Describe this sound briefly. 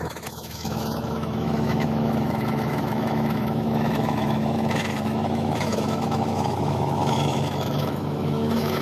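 Engines of road-paving machinery, such as a pneumatic-tyred roller and an asphalt paver, running in a steady, even drone. A few brief knocks sound over it.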